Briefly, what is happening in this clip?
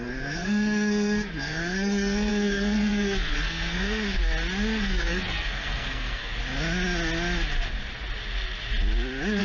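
Kawasaki KX85's two-stroke single-cylinder engine revving up and down under load, its pitch climbing and dropping again and again through gear changes and throttle roll-offs, with wind buffeting the bike-mounted camera microphone.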